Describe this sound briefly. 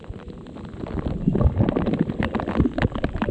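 Rider sliding through a tight, enclosed plastic waterslide tube.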